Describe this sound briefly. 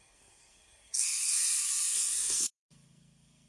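Steam hissing out of a D45 toy steam engine's whistle valve, rigged as a blower into the smokestack, venting boiler steam and bleeding off pressure. Two long hisses with a short break and a knock between them.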